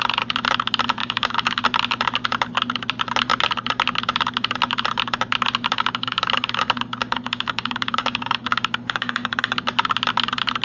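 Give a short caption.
Typing on a GMMK Pro keyboard built with an aluminium plate and foam, lubed Glorious Panda tactile switches and PBT keycaps: a fast, continuous run of keystrokes broken by a few short pauses.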